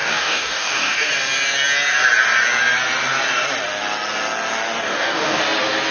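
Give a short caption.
Several small two-stroke moped engines buzzing at high revs, their pitch wavering up and down as the riders change speed.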